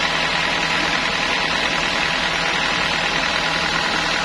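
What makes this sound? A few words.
sawmill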